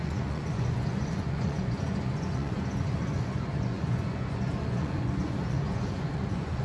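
Steady low rumbling background noise that holds at one level throughout.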